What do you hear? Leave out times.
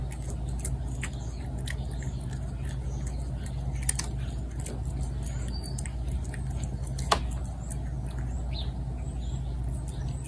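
A tabby cat chewing wet food from a plate: a faint, steady run of small wet clicks and smacks, with an occasional sharper click. Faint bird chirps sound now and then behind it.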